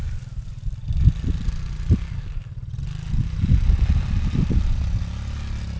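Small youth ATV's engine running as it is ridden, its rumble rising and falling in level.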